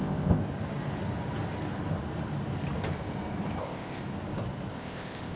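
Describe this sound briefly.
Steady low machinery rumble in an underground MRT station, with a few faint clicks.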